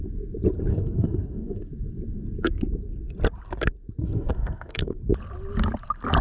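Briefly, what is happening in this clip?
Underwater sound: water gurgling and bubbling around the camera.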